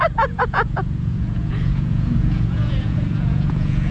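A person laughing in quick bursts for about the first second, then a steady low rumble of outdoor background noise.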